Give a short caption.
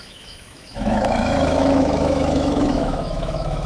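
Elephant calls.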